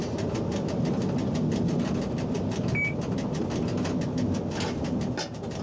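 Cab running noise of an SNCF Z 5300 electric multiple unit under way: a steady rumble of wheels on the rails and running gear. A short high beep sounds about three seconds in, and a few sharp clunks come near the end.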